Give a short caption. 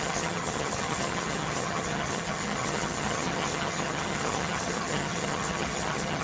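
TU2 narrow-gauge diesel locomotive's V12 diesel engine running steadily, heard from inside the cab as the locomotive rolls slowly along the track.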